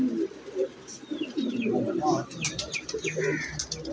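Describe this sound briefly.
Many domestic pigeons cooing together in a loft, the calls overlapping without a break, with scattered short higher chirps.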